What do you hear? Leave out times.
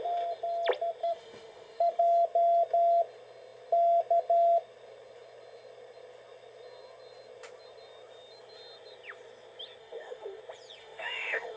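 Morse code (CW) station heard through the speaker of a Ten-Tec T-Kit 1056 direct-conversion receiver on the 40-meter band.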